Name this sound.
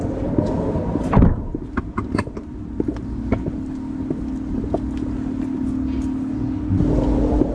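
car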